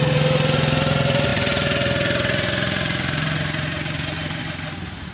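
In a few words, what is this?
engine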